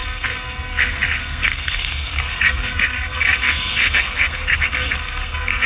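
RC flying wing's motor and propeller heard through its onboard camera: a steady whine with irregular buzzy pulses about twice a second, over a low wind rumble.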